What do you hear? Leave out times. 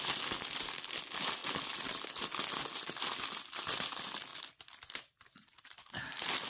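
Clear plastic wrap crinkling and rustling as a heavy bundle of bagged diamond-painting drills is handled.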